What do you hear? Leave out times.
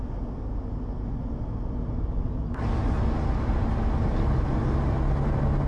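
A car driving: a steady low engine hum under tyre and road noise that slowly grows louder.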